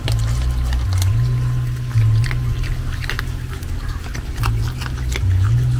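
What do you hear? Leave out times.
A raccoon chewing and crunching dry kibble, with irregular sharp crunches and clicks.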